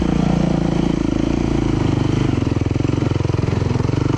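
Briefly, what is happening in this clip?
Dirt bike engine running while the bike is ridden, its pitch stepping up and down with the throttle.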